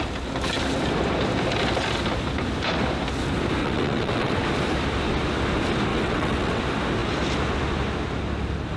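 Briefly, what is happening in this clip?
Crushed gravel pouring out of a tipped dump truck box, a steady rushing hiss.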